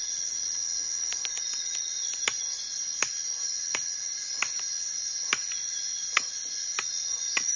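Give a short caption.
Machete chopping into a young coconut.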